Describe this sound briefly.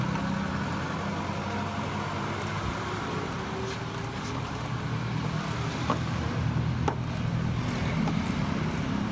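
Steady traffic and vehicle engine noise, opened by a brief burst of TV-static sound with a beep.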